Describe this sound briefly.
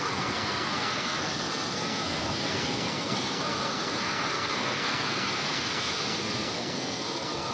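Ocean surf breaking and washing up a sandy beach, a continuous rush of water that swells and eases with the waves.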